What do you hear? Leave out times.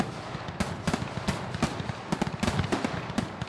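Fireworks display: bangs and crackling bursts in quick, overlapping succession.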